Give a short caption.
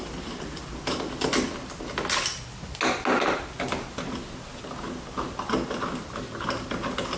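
Screws being backed out by hand from the underside of a C7 Corvette's plastic rear fascia: a run of light, irregular clicks and scrapes from the tool, screws and plastic.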